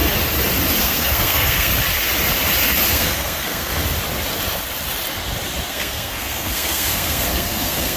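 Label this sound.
lake waves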